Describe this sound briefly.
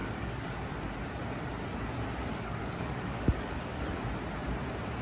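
Steady rush of a river flowing through a gorge.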